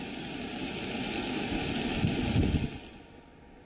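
Water rushing out through the opened gates of the Bhadar-2 dam, a steady rush of noise that fades out about three seconds in. A couple of low thuds come just past the middle.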